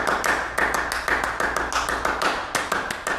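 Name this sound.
clicking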